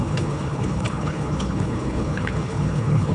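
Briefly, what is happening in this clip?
Small handheld rechargeable fan running with a steady low hum.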